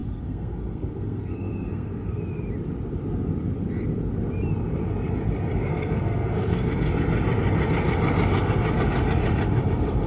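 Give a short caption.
Twin ALCO diesel locomotives chugging as they haul a freight train across a long bridge. The engine and wheel rumble grows steadily louder as the train approaches.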